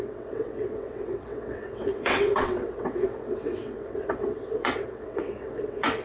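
Scattered sharp clicks and knocks of a metal spoon against a baking dish as dough is pressed into it, the loudest about two and a half seconds in, over a faint steady hum.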